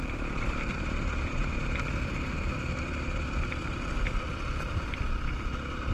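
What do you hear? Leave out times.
Beta enduro motorcycle engine running steadily at riding speed, heard from on board with heavy low wind rumble.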